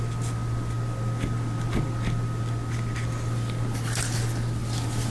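Acrylic paint marker being pressed and scribbled on a paper towel to start the paint flowing: a few faint taps and scratches, strongest about two and four seconds in. Under it a steady low electrical hum with a faint high whine.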